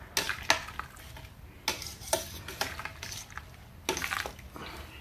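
Metal mash paddle stirring wet grain mash in a stainless-steel malt pipe, with irregular scrapes and knocks against the pot.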